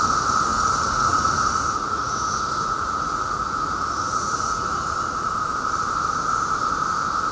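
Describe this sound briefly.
Chorus of Brood X periodical cicadas: a steady, unbroken drone.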